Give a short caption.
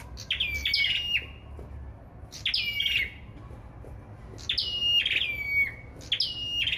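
Small caged songbirds, the birds Vietnamese keepers call 'sâu đầu đỏ', singing against each other.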